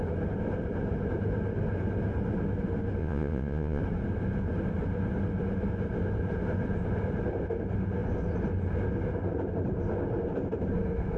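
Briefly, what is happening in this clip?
Hankyu 9300 series electric train heard from inside the car, running at speed: a steady rumble of wheels on rail and car-body noise.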